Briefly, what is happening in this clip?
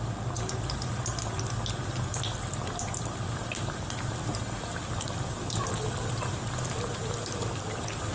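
Dough fingers (sawabe' Zeinab) deep-frying in hot oil: a soft, steady sizzle.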